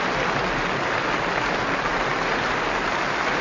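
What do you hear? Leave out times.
Sustained applause from a large concert-hall audience.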